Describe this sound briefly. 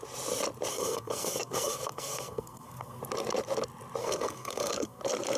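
Plastic mechanism of a Hot Wheels Race & Rinse car wash playset clicking rapidly as it turns, carrying a die-cast car up through the wash tower.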